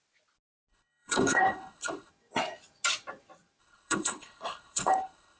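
Brake pad being worked into a C6 Corvette caliper abutment bracket: a series of sharp metallic clicks and clinks, spread irregularly, some ringing briefly.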